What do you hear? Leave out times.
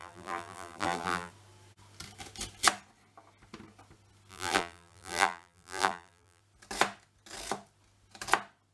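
Kitchen knife chopping vegetables, an onion among them, on a cutting board.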